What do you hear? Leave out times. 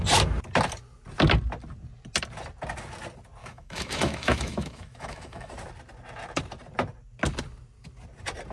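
Clinking, knocking and scraping of hand tools and metal parts being handled at a sheet-metal air handler panel.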